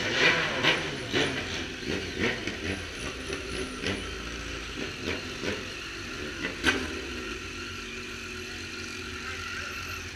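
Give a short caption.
Several motorcycle engines idling, with short revs, as a group of bikes pulls away in an enclosed fuel-station forecourt.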